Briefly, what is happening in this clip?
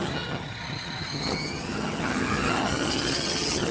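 Natural-gas automated side-loader garbage truck running at the curb, with a steady high whine and scattered clanks and knocks.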